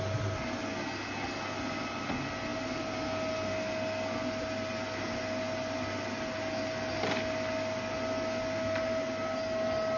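Red canister vacuum cleaner running steadily with a constant whine, its floor head pushed over a carpet.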